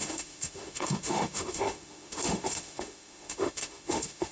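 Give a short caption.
German Shepherd puppy licking and mouthing the metal stem of an office chair caster.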